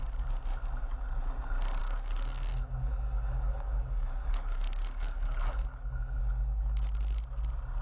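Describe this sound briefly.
Sportfishing boat's inboard engines running steadily under load, heard loud from high on the boat, as the boat manoeuvres behind a hooked marlin and churns up white water astern.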